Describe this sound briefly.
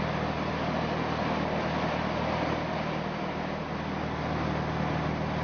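Chiltern Railways diesel multiple unit idling at the platform with a steady engine drone and a couple of short air hisses.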